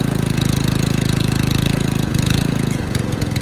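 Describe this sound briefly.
Small gasoline engine of a Yard Machines 8-ton compact log splitter running just after a choked cold start.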